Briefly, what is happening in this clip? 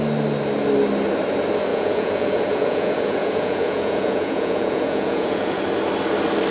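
Car AC blower motor run by a home-built 555-timer PWM controller through a MOSFET, its speed turned up and down.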